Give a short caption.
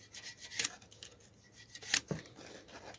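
A shoemaker's knife skiving the edge of a leather heel-counter patch held on an iron shoe last.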